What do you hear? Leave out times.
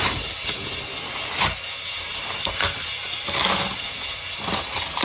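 Plastic HO-scale model freight cars being handled and lifted off the track: scattered light clicks and clatter of wheels and couplers.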